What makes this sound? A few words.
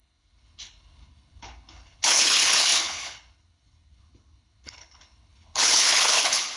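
impact wrench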